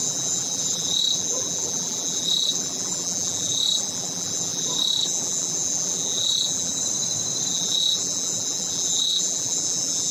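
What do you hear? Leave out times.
Night chorus of insects: a steady high-pitched trilling.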